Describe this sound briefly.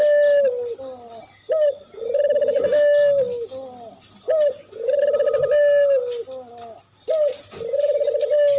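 Barbary doves (burung puter) cooing over and over.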